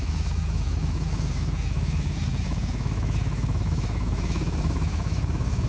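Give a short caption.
Sikorsky UH-60 Black Hawk helicopter running on the ground with its rotors turning, warming up before takeoff: its twin turboshaft engines and rotor make a loud, steady noise with a thin high whine over it.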